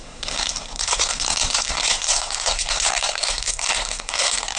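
Foil wrapper of a Panini Prizm basketball card pack being torn open and crinkled in the hands: a steady run of fine, irregular crackles.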